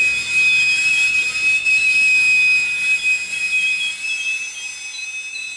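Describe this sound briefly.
Freight cars of a Norfolk Southern train rolling past close by, the wheels squealing on the rail with a steady high-pitched squeal over a low rumble.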